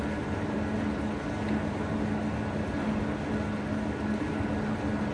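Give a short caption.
Steady drone of running factory machinery: an even low hum with a few constant tones over a rushing noise.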